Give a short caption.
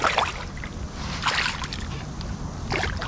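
A hooked fish thrashing at the water's surface as it is brought in to the side of a kayak.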